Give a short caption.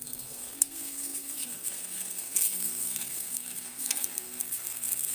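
Oil-brushed stuffed paratha sizzling on a hot tawa just after being turned over.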